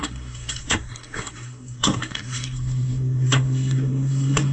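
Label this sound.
mattock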